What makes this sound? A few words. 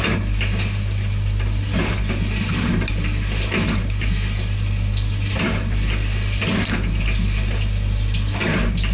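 dishwasher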